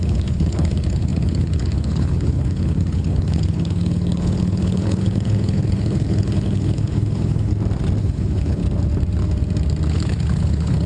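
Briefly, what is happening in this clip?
Motorcycle engines running at road speed in a group, a steady low-pitched sound whose pitch drifts up and down a little as the bikes change speed.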